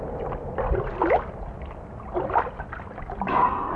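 Water splashing and sloshing in a plastic kiddie pool as hands scoop it over a small wet dog: a few short, faint gurgling splashes.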